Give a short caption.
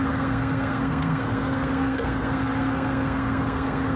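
A steady hum with hiss runs throughout, with faint scraping ticks of a wooden spatula stirring dry sesame seeds in a nonstick pan.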